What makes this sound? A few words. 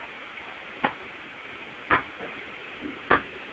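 taps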